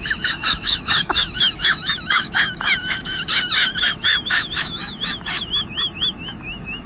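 Corgi puppy whining: a quick run of high-pitched wavering squeaks, about four or five a second, drawing out into a longer wavering whine near the end.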